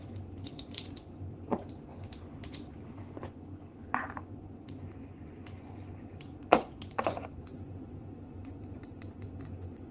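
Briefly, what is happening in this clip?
Scattered light clicks and taps of plastic measuring spoons and a small spice jar being handled while measuring nutmeg into a mixing bowl.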